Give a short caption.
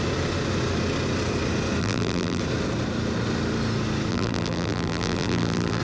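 Quad (ATV) engine running steadily under throttle while riding off-road, its pitch shifting a little with the throttle.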